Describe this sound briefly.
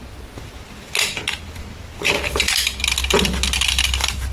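Gloved fingers handling and bending a thin wire close to the microphone: irregular clicks, scrapes and rustles.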